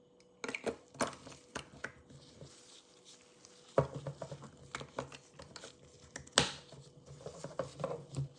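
Gloved hands handling a small plastic spray bottle and a glass beaker on a tabletop: scattered clicks, taps and rustles, with sharper knocks about three and a half and six seconds in.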